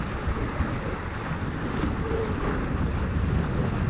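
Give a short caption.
Wind buffeting the onboard microphone over water rushing along the hulls of a Tornado racing catamaran under sail.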